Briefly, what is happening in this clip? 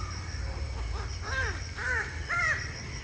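Crows cawing faintly.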